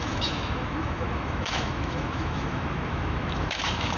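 Sharp clicks or snaps over a steady outdoor background hiss: one about one and a half seconds in, then a quick cluster of two or three near the end.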